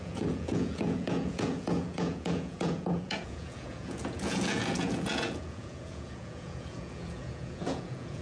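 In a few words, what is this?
knocking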